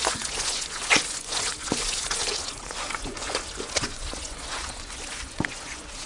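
A hand squeezing and turning a thick, wet chicken masala marinade on a steel plate: soft, irregular squelches and small clicks over a steady background hiss.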